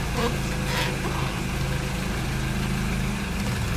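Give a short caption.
2013 BMW X3's engine running at low revs, heard from inside the cabin as a steady low hum while the car backs out slowly; the engine runs smoothly now that a missing charge air cooler has been replaced.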